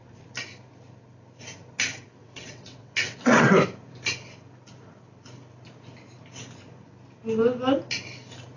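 Fork and spoon clicking and scraping against plates as two people eat chow mein. There is a loud cough about three seconds in, and a short burst of voice near the end.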